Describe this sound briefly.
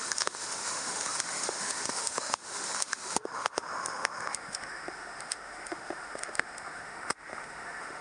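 Storm rain falling steadily as a dense hiss, with frequent sharp ticks of drops striking close to the microphone.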